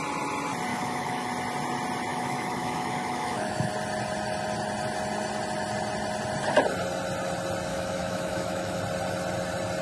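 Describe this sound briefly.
Brake lathe turning a brake disc.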